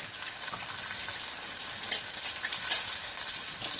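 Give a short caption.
Bacon frying in a pan: a steady sizzle dotted with many small pops and crackles.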